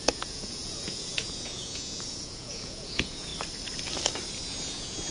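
Forest ambience: a steady high-pitched insect chorus, with about three faint sharp clicks scattered through it.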